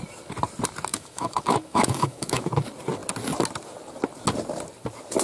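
Irregular clicks, knocks and crunches of movement and handling close to the microphone, such as footsteps on a debris-strewn floor and twigs being brushed, with the loudest cluster about one and a half seconds in.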